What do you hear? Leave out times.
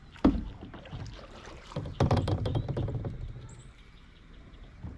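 Kayak paddle knocking against the kayak's hull and dipping in the water for a couple of strokes.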